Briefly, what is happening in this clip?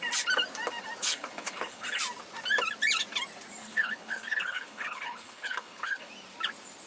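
Masking tape being pulled off the roll and pressed onto a plexiglass-covered cube, with short squeaks from the unrolling tape and many sharp taps and clicks from hands and tape on the panels.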